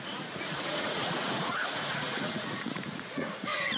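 Small waves breaking and washing up on a sandy beach, a steady rush, with faint distant voices and a short high call just before the end.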